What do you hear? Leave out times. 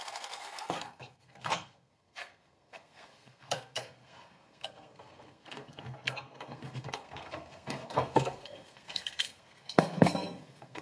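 Electric jigsaw fitted with a fine 24-teeth-per-inch metalwork blade, cutting acrylic sheet.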